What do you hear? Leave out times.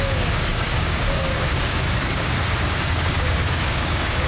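Steady rain falling.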